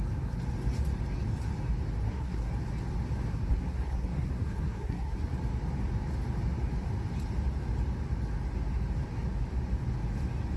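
Steady low rumble of engine and airflow noise inside the cabin of a Boeing jet airliner descending on approach.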